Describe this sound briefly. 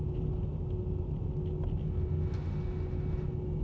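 Airbus A320 cabin noise while taxiing.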